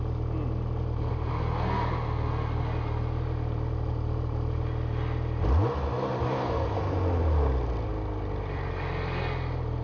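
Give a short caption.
Lynx Boondocker snowmobile's 800R E-TEC two-stroke twin revved in short repeated bursts, the pitch rising and falling over and over.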